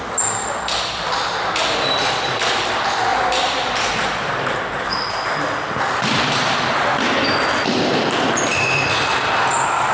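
Table tennis balls being struck by bats and bouncing on tables, from more than one table at once: an irregular run of short, sharp clicks and pings.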